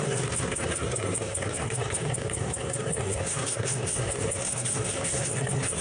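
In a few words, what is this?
meat grinder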